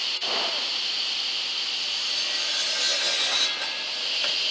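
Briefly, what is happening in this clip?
Large circular crosscut saw cutting through a timber plank.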